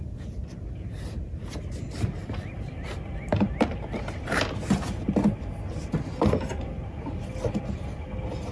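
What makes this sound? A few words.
car trim panel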